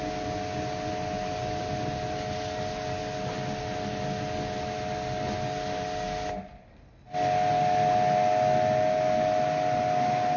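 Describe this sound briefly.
Electric pressure washer running steadily: a motor whine of a few steady tones under the hiss of the water jet spraying an air-conditioner outdoor unit.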